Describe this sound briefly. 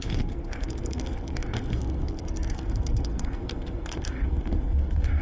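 Irregular small clicks and taps of plastic and metal model-locomotive parts being handled and fitted together by hand on a workbench, with soft low thuds as the parts and bench are touched.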